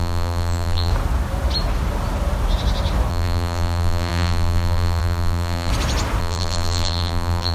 Foley, Village, Roomtone, Russia
Empty, Quiet, Room, Roomtone, Russia, Tone, Village